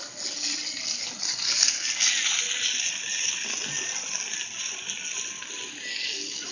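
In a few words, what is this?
campfire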